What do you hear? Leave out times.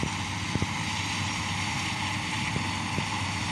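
Bizon Z056 combine harvester running steadily while cutting oats.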